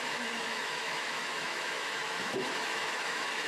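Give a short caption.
Bee vacuum's motor running steadily.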